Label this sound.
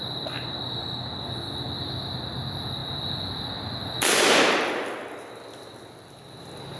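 shotgun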